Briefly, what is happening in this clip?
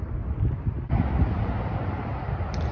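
Wind buffeting the phone's microphone, mixed with the steady noise of highway traffic below.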